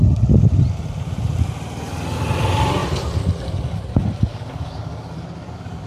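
A motor vehicle passing by, its engine noise swelling to a peak about halfway through and then fading. Low rumbling thumps come at the start, and a sharp click sounds about four seconds in.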